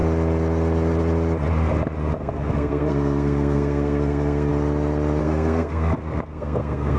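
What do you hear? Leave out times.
Kawasaki Z900 inline-four with a Zard full exhaust system, running under way as heard from the rider's seat.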